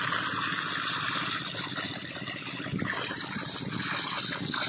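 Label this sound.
flowing water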